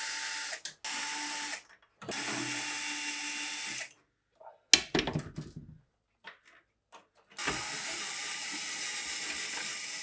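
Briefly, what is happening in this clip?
Cordless drill-driver with a socket bit running in five short bursts, unscrewing nuts from a pinball cabinet's metalwork.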